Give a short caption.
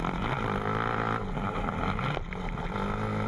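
An engine running loud, its pitch repeatedly rising and falling as it revs up and eases off.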